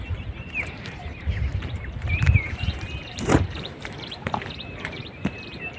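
Small birds chirping with short, curving calls over rustling leafy branches, broken by a few sharp clicks or snaps, the loudest about three seconds in, as the bush is handled to pick its berries.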